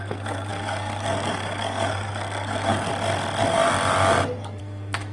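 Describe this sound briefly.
Industrial four-thread overlocker (Juki MO-6714S) stitching the edge of knit fabric in two runs.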